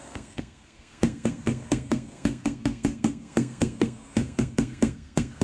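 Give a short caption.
A rubber mallet tapping a large glazed floor tile down into a wet sand-cement mortar bed to bed and level it: a few scattered knocks.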